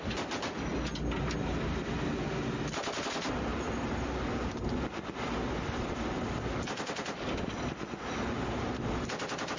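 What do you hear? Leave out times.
Pedestal-mounted belt-fed machine gun firing long bursts of rapid shots.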